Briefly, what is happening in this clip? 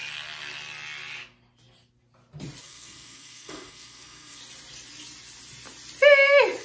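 Electric toothbrush running in the mouth during teeth brushing: a steady buzzing whir with the scrub of the bristles on the teeth.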